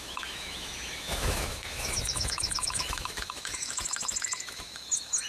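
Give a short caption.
Frog croaking, mixed with tissue paper crinkling and rustling in short bursts.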